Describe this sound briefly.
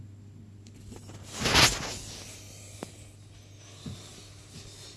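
Handling noise as the camera is moved around the terrarium plants.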